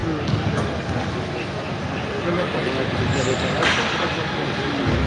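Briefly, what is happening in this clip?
Power wheelchair football in play: a steady hubbub of players' and spectators' voices, with about six dull thuds spread through it as the ball is struck by the chairs' foot guards.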